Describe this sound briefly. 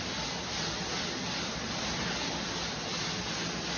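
Steel screws churning in a belt-driven spinning drum: a steady rushing rattle over a low motor rumble.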